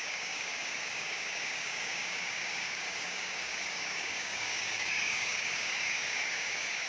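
Heavy rain falling steadily, an even hiss of rain on the street, roofs and trees. About halfway through it swells a little as a car drives by on the wet road.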